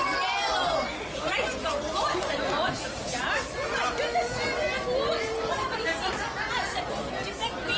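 Chatter of many children and adults talking at once, with no single voice standing out for long.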